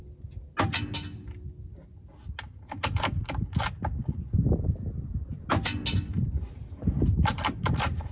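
Gamo Arrow PCP air rifle firing: three sharp shot cracks about four seconds apart, with quicker clicks between the shots.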